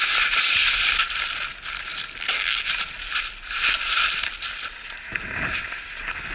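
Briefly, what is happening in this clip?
A small snow-vehicle engine running steadily, with rustling and knocks of gear being handled on the sled.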